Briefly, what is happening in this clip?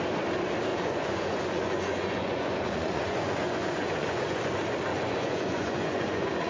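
Freight train cars rolling past: a loud, steady rumble and clatter of steel wheels over the rail joints. A faint high squeal from the wheels comes and goes late on.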